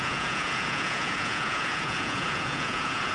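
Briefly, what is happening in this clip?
Honda CB750 motorcycle cruising at a steady pace: a steady engine drone mixed with wind and road noise, with no change in pitch or level.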